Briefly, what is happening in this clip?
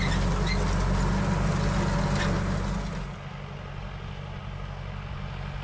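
Massey Ferguson 698T tractor's turbocharged diesel engine running steadily under load while it drives a PTO rotary hay tedder, heard from the cab.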